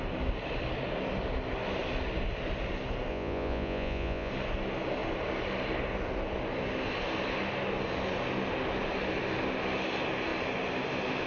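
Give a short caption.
Bombardier Dash 8 Q400 turboprop taxiing, its engines and propellers giving a steady drone with several held tones.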